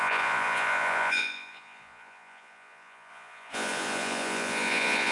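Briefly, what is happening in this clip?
Foil ration sachets crinkling as they are pressed and squeezed by hand.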